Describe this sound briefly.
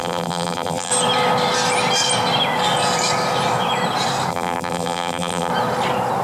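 Birds chirping and calling over a steady outdoor background noise.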